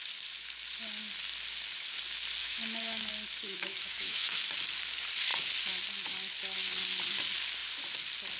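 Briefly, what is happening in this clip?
Diced onion, tomato and green bell pepper sizzling as they sauté in a metal frying pan.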